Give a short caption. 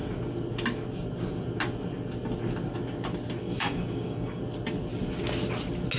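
Light scattered clicks and knocks of hands handling a plastic drain pipe and its slip-nut fitting on a garbage disposal outlet.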